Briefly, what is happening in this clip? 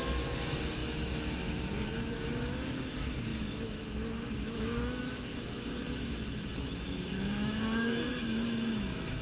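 A pack of sport motorcycles running together, several engines revving up and down through the gears at once, their pitches gliding and overlapping over a steady low rush.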